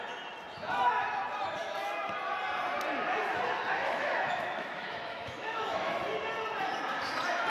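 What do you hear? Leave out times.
Basketball being dribbled on a hard indoor court amid the running play of a game, with players, coaches and spectators calling out over one another throughout.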